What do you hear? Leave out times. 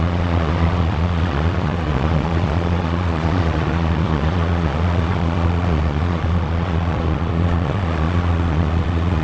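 Loud, even wind rush over the microphone of a motor scooter being ridden along a road, with the scooter's engine and tyre noise mixed in underneath.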